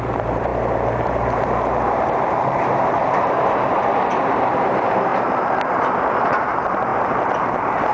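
Steady rushing of wind on the microphone mixed with road traffic while riding a bicycle along a street, with a low rumble that stops about two seconds in.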